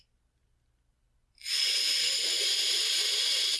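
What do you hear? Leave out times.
Domestic cat caterwauling: long, wavering yowls that bend up and down in pitch, a typical angry or threatening cat call.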